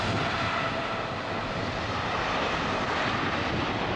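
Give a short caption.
Twin-engine Airbus A321 jet airliner on landing approach.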